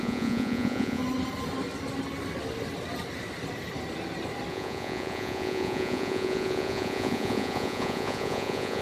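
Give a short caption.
ICF MEDHA electric multiple unit pulling away, its traction motors whining and rising in pitch as it gathers speed over the rumble and clatter of the wheels on the rails. The sound fades as the train recedes.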